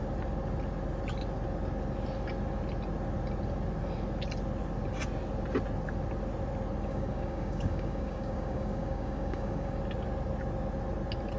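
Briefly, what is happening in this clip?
Steady hum of a car idling, heard inside its cabin, with faint crunches of thin-crust pizza being chewed. A few sharp clicks stand out.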